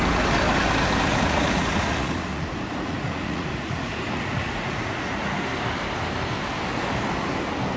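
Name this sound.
bus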